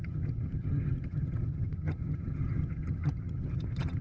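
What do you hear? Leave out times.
Mountain bike riding fast down a dirt and gravel trail: a steady low rumble of tyre and wind noise on the microphone, with frequent small clicks and rattles from the bike and loose stones.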